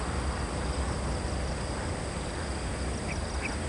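Outdoor evening ambience: a steady low rumble under a continuous high-pitched insect drone, with two short chirps a little after three seconds in.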